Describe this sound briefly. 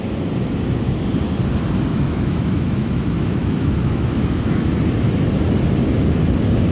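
Wind buffeting the phone's microphone in a steady low rumble, with the wash of ocean surf under it.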